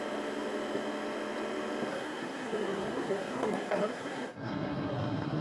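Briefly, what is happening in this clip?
A steady background hum.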